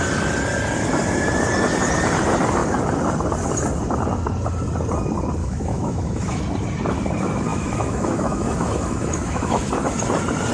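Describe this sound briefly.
Motorcycle engine running while riding in street traffic, with wind and road noise on the microphone. The engine note rises a couple of times as it accelerates.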